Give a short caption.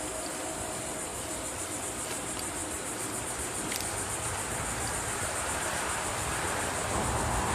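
Steady high-pitched drone of insects in the trees, heard from a moving bicycle.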